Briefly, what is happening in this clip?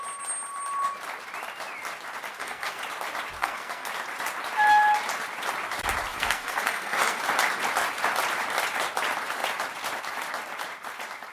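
Audience applauding.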